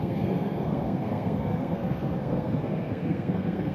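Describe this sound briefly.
Multiple-unit passenger train passing close by.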